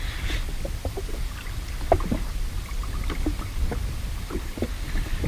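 Small waves lapping and slapping irregularly against the hull of an anchored jet ski in a light chop, over a low steady rumble.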